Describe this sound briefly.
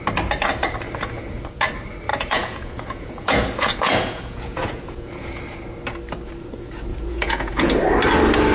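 Clinks and knocks of steel suspension parts as a QA1 torque arm's rod ends are swiveled and lined up on a truck's rear axle.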